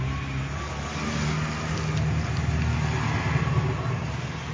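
A motor vehicle's engine running steadily, its low hum lifting slightly in pitch about a second in.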